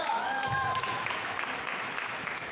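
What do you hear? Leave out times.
Basketball game on a wooden gym floor: a ball bouncing and thudding, sneakers squeaking, and players' voices ringing in a large hall.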